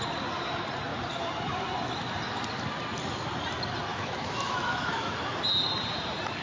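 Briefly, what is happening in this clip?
Basketball game in a big hall: a ball bouncing on the hardwood court and players moving over a steady background of spectators' chatter, with a few short high-pitched sounds.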